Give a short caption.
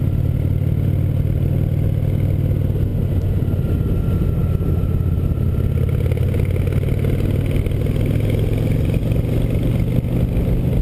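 Cruiser motorcycle engine running steadily at road speed.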